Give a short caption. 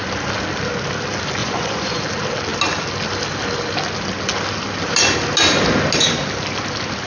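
A metal spoon stirring chunks of mutton in a stainless steel pot: about a dozen irregular clanks and scrapes of the spoon against the pot, over a steady faint sizzle of the meat frying.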